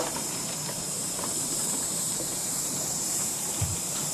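Steady hiss of steam from River Mite, the Ravenglass & Eskdale Railway's 15-inch gauge 2-8-2 steam locomotive, with a few light clicks and a short dull knock near the end.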